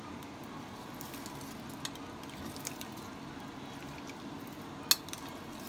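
Raw pork chunks being stirred in a liquid marinade with a metal spoon in a glass bowl: soft wet squishing, with one sharp clink of the spoon against the glass about four and a half seconds in.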